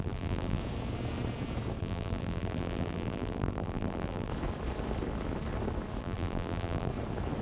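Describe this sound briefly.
Small quadcopter drone's propellers and motors running, a loud steady buzzing hum heard from the drone itself, its pitch shifting slightly now and then as it flies.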